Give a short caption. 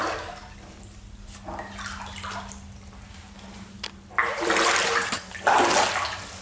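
Climbing and wading through shallow water inside a drain pipe: knocks, scrapes and splashing steps.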